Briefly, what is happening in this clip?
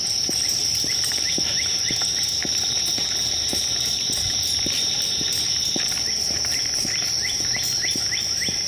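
A steady, high-pitched insect drone from the woods.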